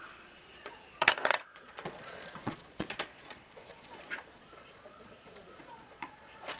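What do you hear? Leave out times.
Sharp clicks and knocks of a CRT TV flyback transformer being handled and fitted into its circuit board.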